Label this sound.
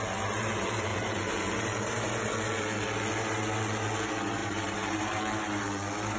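multirotor propellers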